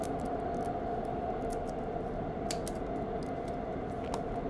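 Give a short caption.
Steady running noise of a Shinbundang Line metro train heard from inside the carriage in the tunnel: a loud, even rumble with a droning hum.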